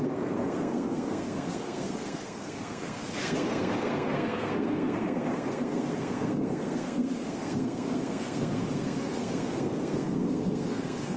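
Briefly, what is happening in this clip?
Loud, continuous rolling thunder of a heavy thunderstorm, swelling and easing.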